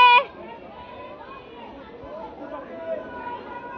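A loud, high-pitched shout held on one note cuts off about half a second in, followed by quiet chatter of people around a large hall. A faint steady high tone runs underneath.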